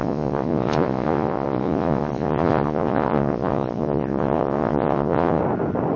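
Wind buffeting the microphone: a loud, steady rushing. A single short click comes about a second in.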